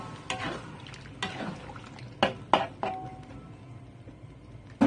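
Spatula stirring chicken wings in curry sauce in a wok, knocking and scraping against the pan: a series of sharp clanks with short ringing, the loudest at the start, a pair about two and a half seconds in, and one more near the end.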